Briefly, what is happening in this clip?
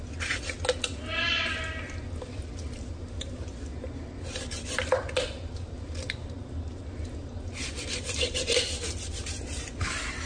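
Chef's knife cutting up a raw whole chicken on a plastic cutting board: quiet slicing and rubbing through skin and joints, with a few sharp clicks of the blade or bone against the board.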